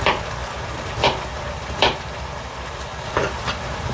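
Kitchen knife chopping carrots on a wooden cutting board: three sharp knocks about a second apart, then two softer ones near the end.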